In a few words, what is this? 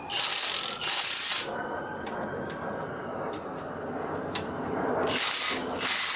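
impact wrench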